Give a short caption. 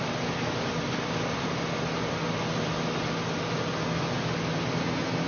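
Military helicopter's turbine engines and rotor running, heard from the open cabin door.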